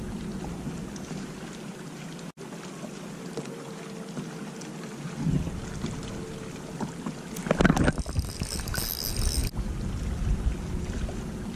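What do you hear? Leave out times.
Wind buffeting the microphone on a bass boat's deck, with water sounds and a faint steady hum underneath.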